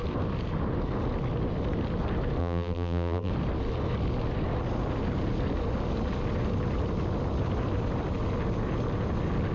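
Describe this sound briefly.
Wind rushing over the GoPro's microphone during a fast downhill ride at about 55 km/h, a loud, steady roar with a faint steady hum underneath.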